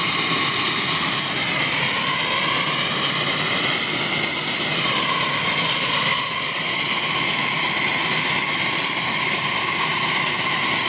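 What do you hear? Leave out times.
Live-steam scale Climax geared locomotive running under load, a loud steady hiss and rush of steam with faint whistling tones that waver in pitch now and then.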